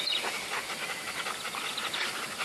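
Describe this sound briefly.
Two Beauceron dogs panting as they wrestle and play-fight, with scuffling throughout.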